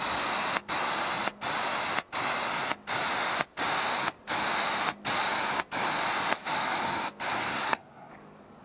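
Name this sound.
spray gun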